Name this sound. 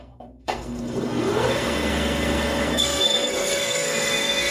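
table saw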